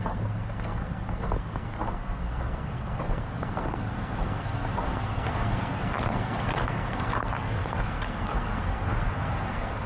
Carpenter Ave, Newburgh, NY, USA - Walking Downing Park
Morning walk through Downing Park in the snow on my way to the grocery store. Zoom F1 w/ XYH-6 Stereo Mic
New York, United States, 29 January 2021, 09:40